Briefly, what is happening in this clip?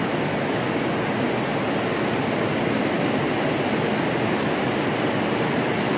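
Heavy tropical downpour: dense, steady rain falling on roofs and trees.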